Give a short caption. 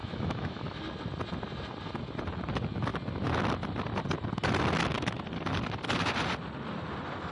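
Wind buffeting the microphone of a Hero XPulse 200 4V motorcycle cruising at about 65 km/h. The gusts rise and fall over the steady drone of its single-cylinder engine and tyres.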